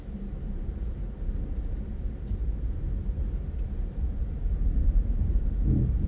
Riding with the tram. Every morning the same routine: the well known slight permutation of known faces, places, sounds: always the same and yet slightly different in arrangement and actual occurance (if that's a word). I walk the same way, take a variation of seats in the front of the tram, where every morning more or less the same faces sit: students, kids, office worker, craftsmen, tired, reading, copying homework. The sounds are familiar and yet always slightly different, unique in the moment.
Cologne, Germany, 1 March 2012